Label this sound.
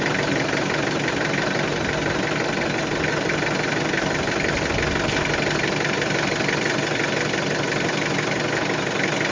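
truck engine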